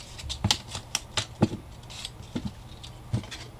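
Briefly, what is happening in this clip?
Clicks and taps of a plastic Fiskars paper trimmer and cardstock strips being handled and set down on a cutting mat.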